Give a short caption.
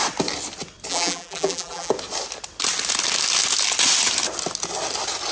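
Plastic snack packets crinkling and rustling as they are handled and packed into a drawer, with light knocks among them.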